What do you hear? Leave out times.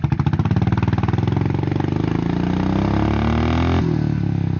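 Royal Enfield Classic 500 single-cylinder motorcycle engine running and revving up and down as the bike is worked through deep muddy ruts.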